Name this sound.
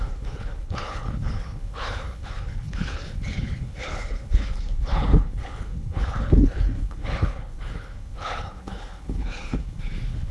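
breathing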